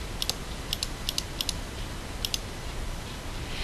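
About a dozen faint, sharp computer mouse clicks over the first three seconds, some coming in quick pairs, against near-silent room tone.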